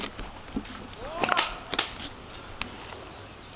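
An insect, cricket- or katydid-like, chirping in a steady, even pulse of high notes, about three a second. Around one and a half to two and a half seconds in come a few sharp clicks and a short gliding sound.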